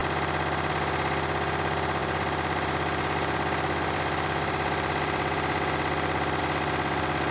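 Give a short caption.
Candy Grand'O Vita washing machine in its drain and spin programme, its drum motor running at a steady spin with a constant hum and a high motor whine.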